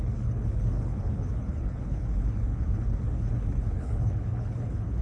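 A low, steady rumble with nothing above it, holding at an even level.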